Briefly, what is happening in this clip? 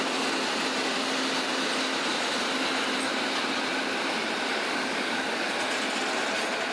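Container freight train rolling past, a steady rumble of wheels on rail with a low steady hum, slowly growing quieter.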